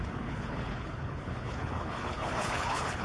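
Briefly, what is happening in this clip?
Ballpark crowd noise.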